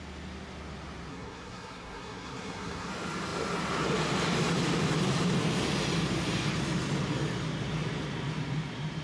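Yellow rail maintenance vehicle (a motor trolley carrying a crane) passing over a level crossing: its engine and rolling wheels grow louder, peak about four and a half seconds in, then fade away.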